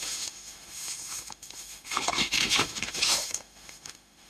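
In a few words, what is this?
plastic bag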